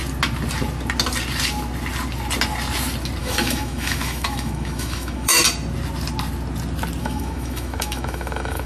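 Hand rubbing spice marinade into raw tiger prawns on a plate: soft scraping and light taps of fingers and prawn shells against the plate, with one sharper clink a little past halfway.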